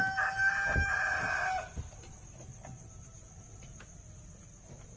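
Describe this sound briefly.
A rooster crowing.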